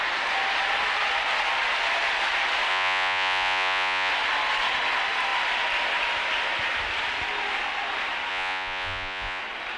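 Church congregation applauding, with scattered voices in the crowd. It swells over the first couple of seconds, holds, then slowly dies down toward the end.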